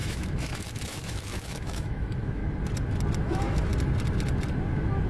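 A car's engine running, heard from inside the cabin as a steady low rumble, with a burst of clicks and crackles over the first two seconds and scattered clicks after. A faint voice comes in during the second half.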